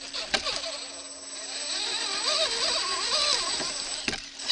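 1/8-scale brushless Redcat RC crawler driving over rough ground: motor and gear whine that rises and falls with the throttle, with gear clatter and two sharp knocks, one about half a second in and one near the end.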